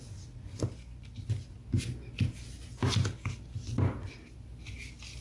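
Bone folder worked along score lines in cardstock: soft scraping and paper rustling with a few light knocks against the table, the sharpest a little past three and a half seconds in.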